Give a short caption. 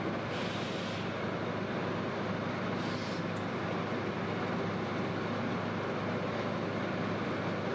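Large coach bus idling close by: a steady engine hum and noise.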